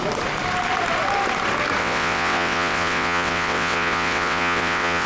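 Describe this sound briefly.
Concert-hall audience applauding steadily, with a few voices calling out here and there.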